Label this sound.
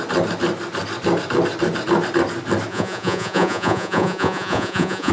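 needle file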